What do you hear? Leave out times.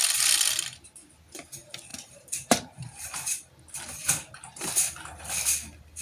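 Plastic LEGO Technic gears and mechanisms clicking and rattling as they are worked by hand.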